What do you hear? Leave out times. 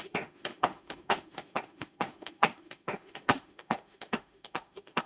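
Rope skipping on paving slabs.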